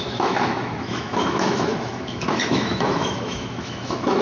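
Tennis rally on an indoor hard court: racket strikes and ball bounces, sharp knocks about once a second, each ringing briefly in the hall.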